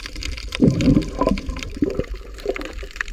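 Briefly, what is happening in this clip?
Underwater sound around a spearfisher swimming with a speared fish: water washing and gurgling against the underwater camera.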